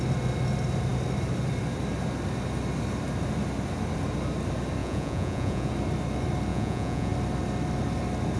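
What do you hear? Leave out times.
Steady engine and road noise of a city bus, heard from inside the cabin while it drives, with a faint steady whine over the low hum.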